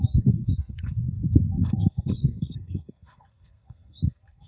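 A bird calling several times with short rising chirps, over low rumbling noise that drops away about two seconds in.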